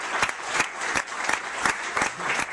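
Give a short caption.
Theater audience applauding: dense, steady clapping from many hands.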